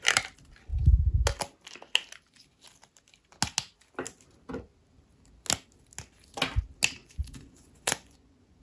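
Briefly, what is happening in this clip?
A knife cutting dry soap: sharp cracks and crunches as the blade snaps through the brittle bars.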